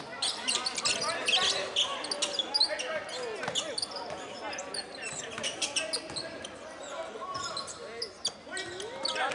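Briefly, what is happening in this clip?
A basketball bouncing repeatedly on a hardwood gym floor during live play, mixed with indistinct voices and shouts in the gym.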